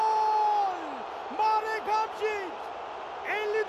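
Football TV commentator's long drawn-out "goool" shout, held on one pitch and falling away about a second in, followed by short excited shouts over stadium crowd noise.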